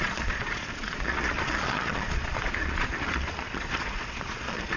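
Mountain bike rolling down a rocky dirt singletrack: tyres crunching over stones, with many irregular clicks and rattles from the bike. Wind rumbles on the microphone underneath.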